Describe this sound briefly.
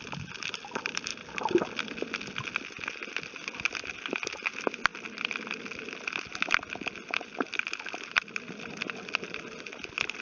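Underwater sound while snorkeling over a reef: a steady watery hiss thick with tiny clicks and crackles, with muffled gurgling and sloshing.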